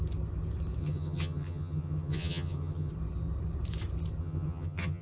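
Brittle caramelized sugar crust of a catalana crackling as a plastic spoon breaks into it: a few sharp crackles, the loudest about two and a half and four seconds in, over a steady low hum.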